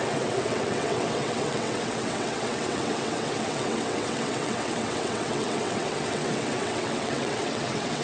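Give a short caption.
Small rice-mill husking machine (paddy huller) running with a steady, even noise and a low hum, husked grain streaming from its spout into a bucket.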